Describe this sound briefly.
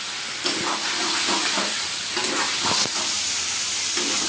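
Mushrooms, onions and tomatoes sizzling in a metal kadai while a steel spatula stirs and scrapes them around the pan, with sharp clinks of the spatula against the metal coming in spells.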